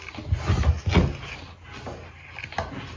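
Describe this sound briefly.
Handling noises close to the microphone: a fleece blanket and clothes being moved, rustling, with a few soft knocks.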